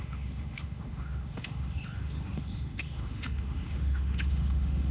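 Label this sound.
knife cutting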